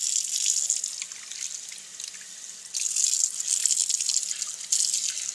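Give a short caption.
Tap water running into a pot and splashing over wet paper sheets as they are rinsed.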